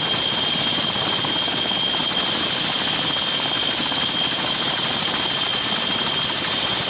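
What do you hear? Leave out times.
Black Hawk-type helicopter rotor and turbine noise, loud and steady.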